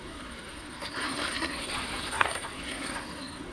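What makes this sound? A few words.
waves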